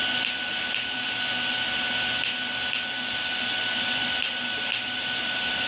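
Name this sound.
TIG welder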